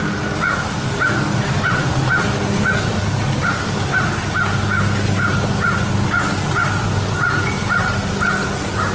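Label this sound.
animal call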